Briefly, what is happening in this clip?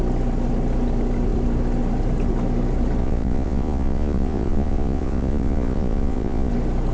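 Vintage motorboat's engine running steadily at cruising speed, with water rushing along the hull.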